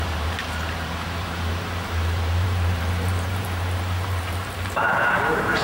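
A steady low hum with a sharp click at the start, then people talking from about four and a half seconds in.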